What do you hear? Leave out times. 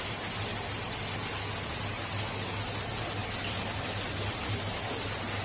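Aquarium pump or filter running: a steady water-like hiss over a constant low mains hum.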